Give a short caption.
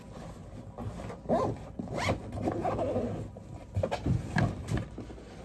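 Packing a Vans fabric backpack: fabric rustling and items being handled and pushed in, with short quick zipper pulls.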